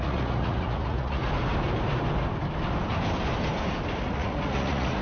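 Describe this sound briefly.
A heavy semi-trailer truck overtaking close by on a gravel road, its tyres and engine making a loud, steady rumble. Road noise from the rider's own vehicle and wind buffeting on the microphone run under it.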